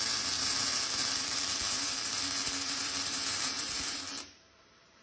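MIG welding arc from an R-Tech MIG 181 inverter welder running a bead on 1 mm mild steel with 0.8 mm wire at 4.4 m/min and 16.4 V. It runs steadily with an even crackle, then stops suddenly about four seconds in as the trigger is released.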